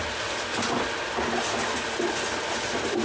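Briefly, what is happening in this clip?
Tomato sauce simmering in a pan on an induction hob, under a steady faint hum.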